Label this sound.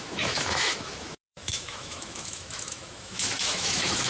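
cat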